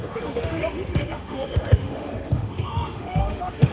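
Players' voices calling across a five-a-side football pitch, with a scatter of sharp thuds from the game: ball strikes and footfalls on artificial turf. The loudest thud comes near the end.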